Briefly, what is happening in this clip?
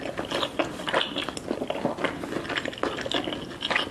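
A person eating close to the microphone: crisp bites and crunching into sauce-glazed Korean fried chicken, with chewing in between.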